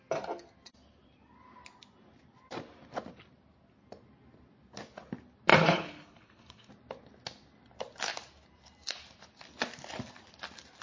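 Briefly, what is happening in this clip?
A smartphone's cardboard retail box being handled and unboxed: scattered taps and knocks of the box and fingers against it and the table.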